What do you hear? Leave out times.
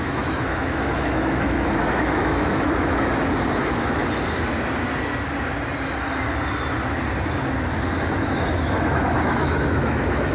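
Intermodal freight train's double-stack container cars and trailer flatcars rolling past on steel rail: a steady, loud rolling rumble and rattle, with faint high squealing tones from the wheels.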